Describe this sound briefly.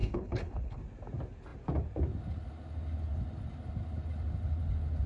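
SUV engine running with a low rumble that slowly grows louder.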